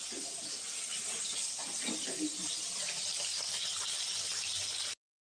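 Small rohu (chara pona) fish sizzling as they fry in hot mustard oil in a steel kadai: a steady hiss that cuts off suddenly about five seconds in.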